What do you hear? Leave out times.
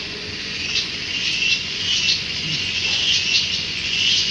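Chorus of insects such as cicadas or crickets.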